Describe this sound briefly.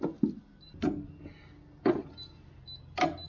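Irregular sharp metallic knocks and clicks, about seven in all, as the strapped stainless steel rails are handled.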